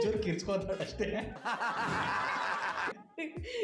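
A man and a woman laughing, with one long burst of laughter that breaks off about three seconds in.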